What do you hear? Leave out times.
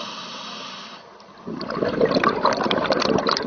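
Scuba diver breathing through a regulator underwater.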